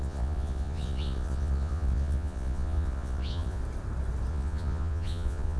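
A bird giving short, sweeping chirps every second or two, over a steady low rumble.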